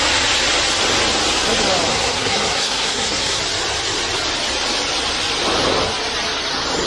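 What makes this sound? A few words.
concrete tools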